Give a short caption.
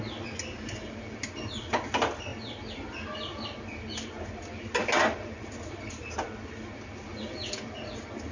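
Lemons pressed in a plastic hand squeezer over a ceramic bowl: scattered clicks and knocks.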